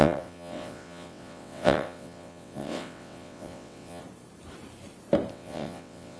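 Mixing bowl knocking against the countertop while a stiff sausage-and-Bisquick dough is worked by hand: three sharp knocks a couple of seconds apart, with fainter ones between.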